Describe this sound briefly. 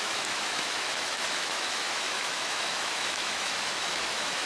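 Steady forest ambience: an even hiss like rain on foliage, with a thin, unchanging high tone and scattered faint ticks.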